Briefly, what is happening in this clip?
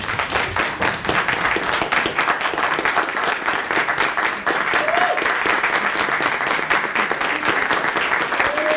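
Applause from a room full of people.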